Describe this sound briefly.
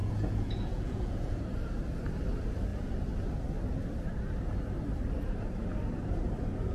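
Outdoor ambience of a busy open pedestrian plaza: a steady low rumble with faint distant voices.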